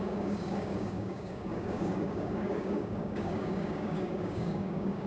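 Shizuoka Railway 1000 series electric train running, heard from inside near the cab: a steady low drone with a couple of faint knocks from the wheels on the track.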